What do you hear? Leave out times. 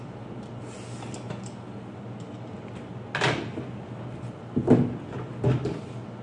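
Hand vegetable peeler scraping a carrot in short strokes, with a handful of sharp knocks of the peeler and vegetables on the cutting board.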